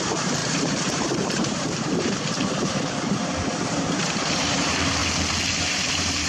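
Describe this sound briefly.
Diesel engines of heavy equipment, excavators and a dump truck, running steadily, with a rushing noise over them.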